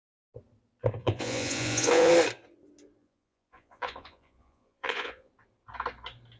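Cordless drill driving a screw into a washing machine basket's floor plate, running for about a second and a half and getting louder just before it stops. Then a few short clicks and knocks of parts being handled.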